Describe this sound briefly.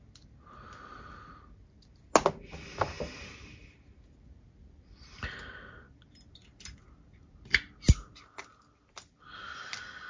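Hearthstone V2 ratchet haptic coin being turned in the fingers: sharp ratchet clicks.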